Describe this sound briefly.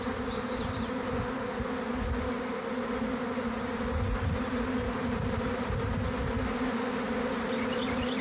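A swarm of honeybees buzzing around their cluster on a tree branch: a steady hum, with a few faint high chirps now and then.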